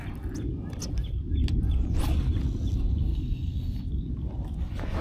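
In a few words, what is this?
wind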